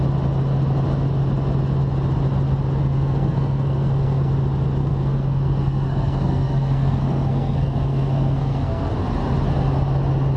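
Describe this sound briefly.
Light helicopter in cruising flight, heard inside the cabin.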